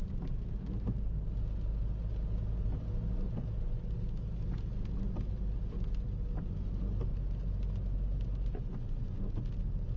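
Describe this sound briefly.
Heavy rain pattering on a moving car's body as dense, rapid ticks over a steady low rumble of the car on the road.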